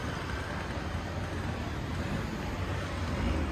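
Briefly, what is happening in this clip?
Street traffic: motor vehicles driving past.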